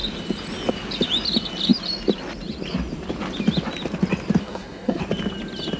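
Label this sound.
horse hooves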